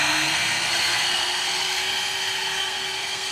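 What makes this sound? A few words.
fan car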